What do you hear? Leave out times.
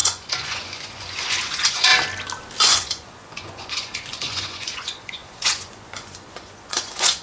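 Crawfish being rinsed by hand in a stainless steel basin of water.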